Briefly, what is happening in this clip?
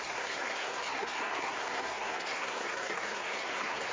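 Large auditorium audience applauding.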